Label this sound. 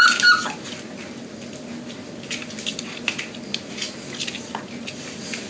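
puppy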